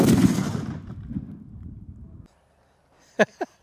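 A Firebird exploding reactive target goes off when hit by an airgun pellet: one loud, sudden boom at the start with a rumbling tail that dies away and cuts off abruptly about two and a half seconds in. A few short sharp clicks follow near the end.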